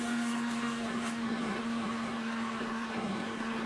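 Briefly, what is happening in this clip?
TIG welding arc from a Lincoln TIG200 Square Wave, a steady electric buzz and hiss through one long continuous weld pass made with a 3/32-inch 2% lanthanated tungsten electrode.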